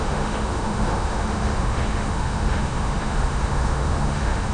spoken words, coldness and grayness